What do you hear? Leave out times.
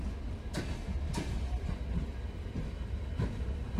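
Loaded freight train's open goods wagons rolling past close by: a steady low rumble of steel wheels on rail, with sharp clacks at irregular gaps as the wheels cross rail joints.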